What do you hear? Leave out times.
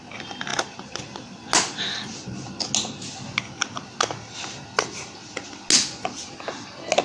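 Small plastic slime tubs and lids clicking and knocking on a hard floor as they are handled and closed.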